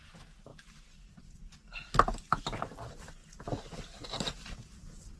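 Digging in loose soil and stones with a shovel and by hand: scattered crunches, scrapes and knocks, loudest in a cluster about one and a half seconds in.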